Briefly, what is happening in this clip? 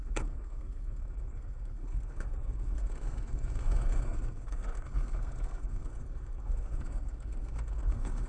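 Small utility vehicle's engine running with a steady low rumble, heard from inside its cab as it drives slowly.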